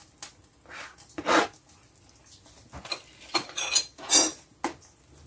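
Kitchen clatter from a plastic cutting board, a knife and a stainless steel pot: scattered knocks and clinks with short scrapes as chopped vegetables are swept off the board into the soup.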